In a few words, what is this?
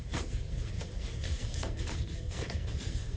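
cloth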